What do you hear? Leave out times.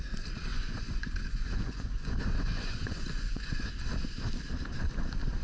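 Skis sliding and scraping over packed snow on a downhill run, with wind rumbling on the microphone.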